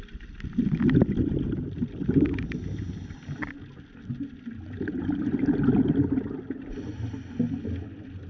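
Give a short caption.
A scuba diver breathing through a regulator, heard underwater.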